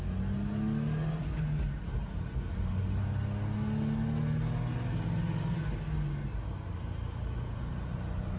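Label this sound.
truck engine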